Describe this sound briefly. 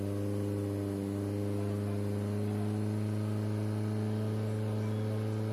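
Portable fire pump's engine running at high revs.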